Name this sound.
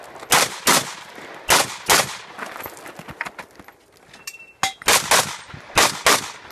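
rifle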